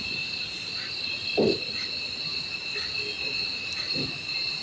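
Steady high-pitched trill of crickets, with a few soft knocks and scrapes of a spatula stirring in a metal kadhai. The clearest knock comes about one and a half seconds in and another near the end.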